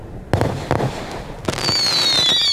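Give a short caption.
Aerial fireworks display.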